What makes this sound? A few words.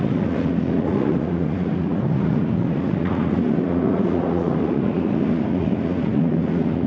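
rumble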